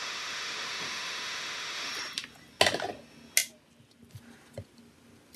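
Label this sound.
hand tools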